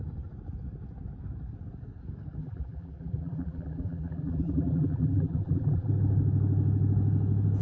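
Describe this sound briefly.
Outlaw jet boat's engine running.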